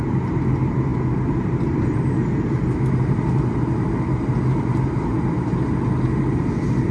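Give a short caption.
Steady low rumble of a jet airliner's engines and airflow heard inside the passenger cabin during descent, with a faint steady hum on top.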